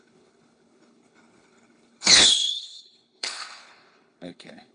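A small rocket fires from a homemade tube launcher: a sudden shrill whistle about two seconds in falls quickly in pitch and fades within a second. About a second later comes a sharp bang with a short noisy trail.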